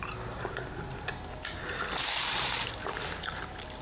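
Close-miked mouth sounds of chewing a hard, dried-fondant candy: scattered soft wet clicks, with a short breathy rush about two seconds in.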